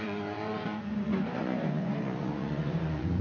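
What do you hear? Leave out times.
Engines of several wreck-race cars revving up and down as they race, their pitches rising and falling over one another.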